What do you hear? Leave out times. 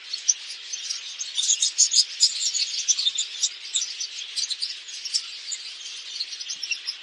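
A large crowd of caged budgerigars chirping and chattering all together in a dense, continuous high twittering.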